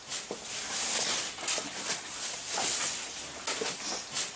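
Footsteps and rustling indoors, with scattered light knocks and clicks at irregular intervals.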